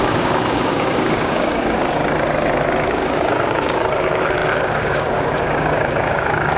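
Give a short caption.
Steady rumble and hiss of road vehicles, even in loudness throughout, with no single event standing out.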